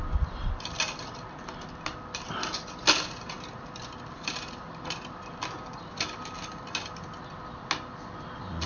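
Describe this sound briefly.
Thin bamboo strips clicking and rattling against each other as they are hand-woven into a criss-cross basket base. There are irregular sharp clicks throughout.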